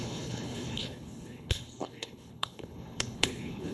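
A finger picking at the lower front teeth and lips makes a string of about eight sharp, irregular clicks and taps, starting about a second in; the loudest comes a little before the middle.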